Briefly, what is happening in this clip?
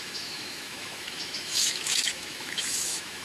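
River water running over stones, a steady trickling rush.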